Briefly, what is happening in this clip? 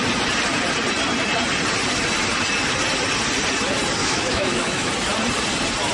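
Conveyor-belt vacuum packing machine for seafood running with a steady, even mechanical noise, with voices in the background.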